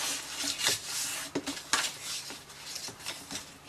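Thin cardstock being folded and creased by hand: papery rustling and scraping, with a few sharp crinkling clicks as the folds are pressed in.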